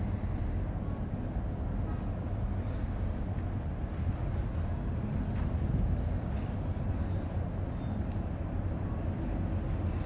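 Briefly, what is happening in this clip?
Outdoor traffic and vehicle noise picked up by a security camera's microphone.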